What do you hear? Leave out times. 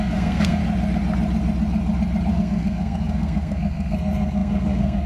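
1965 Ford F-100 pickup with a stock Ford 302 V8 driving slowly past and pulling into a parking space, the engine running steadily at low speed.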